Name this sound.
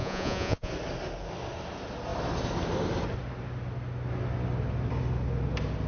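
background noise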